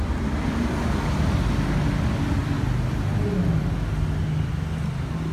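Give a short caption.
A steady low rumble with faint low voices under it.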